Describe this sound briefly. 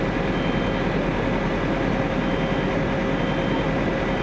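Fire engines' diesel engines running steadily, a loud, even rumble with a steady hum, and a faint high beep repeating in short runs of a few beeps.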